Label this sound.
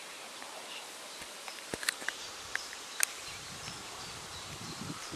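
ambience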